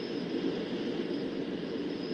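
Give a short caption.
Van's RV-12's Rotax 912 flat-four engine and propeller running steadily, heard from inside the cockpit together with the rush of airflow, with a thin steady high whine above it.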